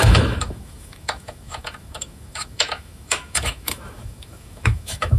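Irregular small clicks and taps of metal parts being handled at a classic Mini's gear selector rod linkage, with short gaps of near silence between them.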